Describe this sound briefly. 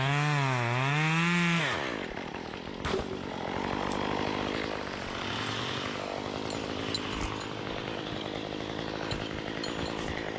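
Chainsaw at high revs cutting through the trunk in two long runs, its pitch dipping and rising as it bogs under load, dropping back to a lower idle between and after.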